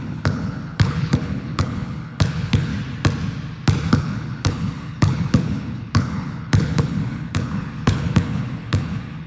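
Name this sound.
basketball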